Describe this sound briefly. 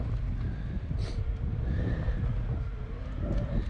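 Mountain bike ridden over a dirt and sand trail, heard from a handlebar-mounted camera: steady wind rumble on the microphone with tyre noise and scattered rattles and knocks as the bike goes over bumps.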